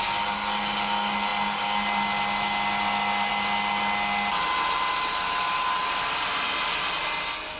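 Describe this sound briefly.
Table saw cutting a clear Lexan polycarbonate sheet: a steady high whine with the blade under load.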